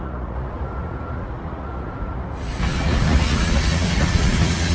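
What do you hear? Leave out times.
Low rumble of trains moving through a rail yard, with five short, evenly spaced beeps.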